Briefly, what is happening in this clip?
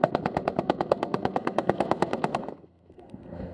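Belt-fed machine gun firing long bursts of automatic fire close to the microphone.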